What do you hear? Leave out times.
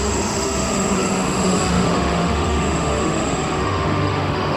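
Santiago Metro train running through an underground station platform: a loud steady rush of the cars going by.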